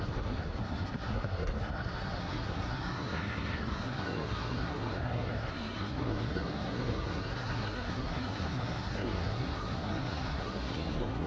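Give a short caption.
Yamaha sport motorcycle running steadily at highway speed, its engine mixed with wind and road noise.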